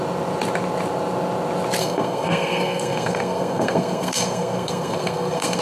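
Handling noise as a wool polishing bonnet is stretched over a polisher's backer pad: a few sharp clicks and light rustling, over a steady low hum.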